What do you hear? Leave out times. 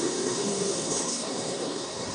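Small electric air pump running steadily as it inflates an air mattress, with a faint whine in its note.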